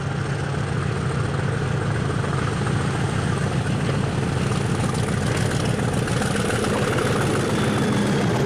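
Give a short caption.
English Electric Class 50 diesel locomotive, with its 16-cylinder engine working under power, approaching and growing steadily louder.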